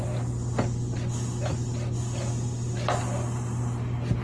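Shark S1000WM steam mop running, rigged with a substitute water tank: a steady low hum with a faint hiss that stops about three and a half seconds in, and a few sharp clicks.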